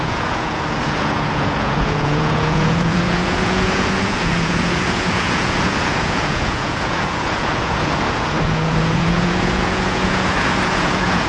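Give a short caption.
Heavy wind and road noise on a motorcycle-mounted camera at speed, with the motorcycle engine underneath, its note rising again and again as it pulls up through the revs and drops back.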